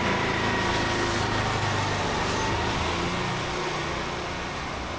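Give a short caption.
A motor vehicle passing on the street.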